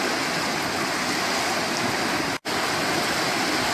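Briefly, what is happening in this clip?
Small sea waves washing onto a pebble-and-rock shore, giving a steady, somewhat rough rush of surf.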